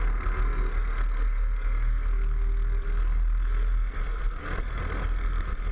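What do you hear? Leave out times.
Go-kart engine running at speed on a lap, its pitch rising and falling with the throttle through the corners, over a heavy steady low rumble on the kart-mounted camera.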